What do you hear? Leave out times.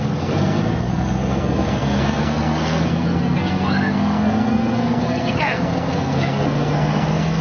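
A line of Chevrolet Corvettes with V8 engines drives past one after another at low speed. The engine notes rise and fall in pitch as each car comes by and moves off, overlapping with no break.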